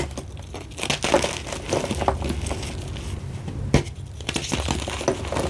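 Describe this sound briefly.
A dried slab of reformed gym chalk crushed and crumbled by hand, with dense crunching and crackling as chunks break apart and powder falls.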